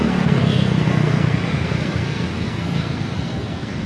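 Street traffic noise: a steady rumble of passing vehicles, heaviest in the first second or two and easing a little, with a few faint high chirps.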